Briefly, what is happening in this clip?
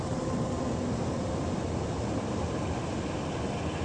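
Automatic car wash air dryer blowers running steadily, heard from inside the car as they blow water off the windows.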